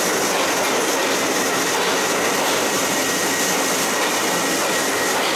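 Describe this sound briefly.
R62A subway cars rolling out of an underground station, wheels running on the rails with a steady, even level and no pauses.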